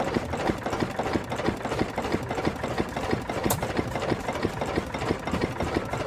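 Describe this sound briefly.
Ruston & Hornsby 1XHR single-cylinder diesel stationary engine running steadily with a rapid, even beat, its flywheel turning and driving a flat belt.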